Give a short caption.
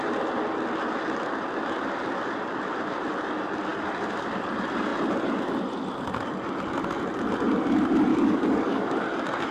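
Lionel O scale model train rolling along its track, heard from a camera riding on the train.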